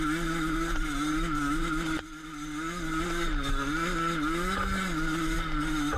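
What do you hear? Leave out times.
Enduro motorcycle engine running under the rider, its pitch rising and falling as the throttle opens and closes over rough ground.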